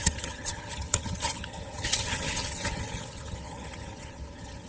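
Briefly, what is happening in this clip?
Dry leaves and twigs rustling and crackling, with scattered sharp snaps.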